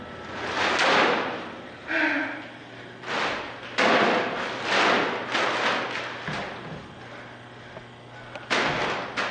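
Heavy clay-filled plastic trash bags slammed and dropped onto a concrete floor: a string of thuds, the hardest about a second in and about four seconds in, each ringing out in a reverberant space. Softer knocks and plastic rustling come between them.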